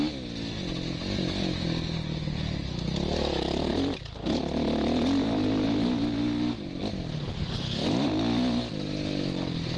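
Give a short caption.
Suzuki RM-Z450 single-cylinder four-stroke motocross engine at full race pace, heard from a helmet camera.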